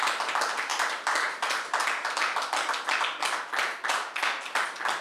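A small group of people clapping, a dense patter of many hand claps that runs on steadily.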